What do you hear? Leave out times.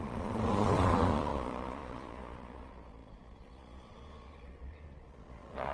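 Car sounds from a film-style scene.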